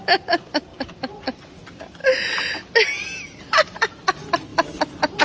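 A person laughing in quick, breathy bursts, several short pulses a second, in two spells with a breathy stretch between them.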